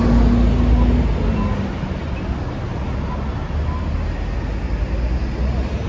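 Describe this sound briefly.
City street traffic.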